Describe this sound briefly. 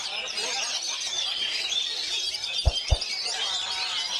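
Oriental magpie-robins (kacer) singing nonstop, a dense run of quick, varied warbling and chirps with no break.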